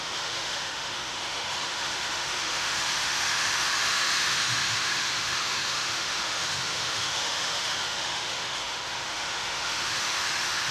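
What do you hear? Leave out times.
Lionel Scout remote-control steam train set's sound system ringing its locomotive bell.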